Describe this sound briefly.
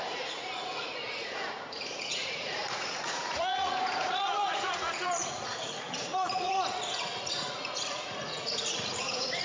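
Basketball game in a school gym: a steady crowd murmur with a basketball bouncing on the hardwood and a few thuds.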